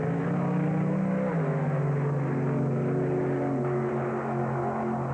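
Two drag-race cars accelerating hard down the strip. The engine note climbs, drops sharply about a second in at a gear change, then holds a steady drone as the cars pull away.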